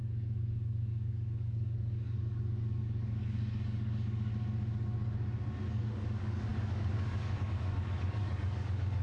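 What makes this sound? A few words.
freight train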